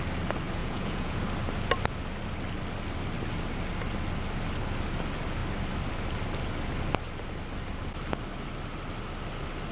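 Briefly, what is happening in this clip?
Steady rain falling on standing floodwater.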